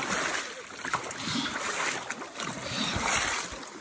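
A paddle blade dug into river water stroke after stroke, each stroke a splashing rush of water, about one a second.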